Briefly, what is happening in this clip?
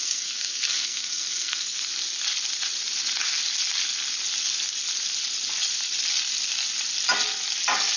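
Crumbled pan sausage and bacon frying in grease in a stainless steel skillet: a steady sizzle.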